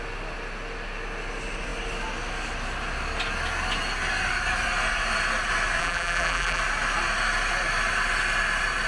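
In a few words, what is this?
machine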